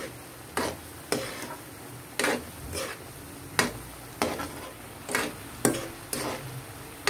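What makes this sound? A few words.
stirring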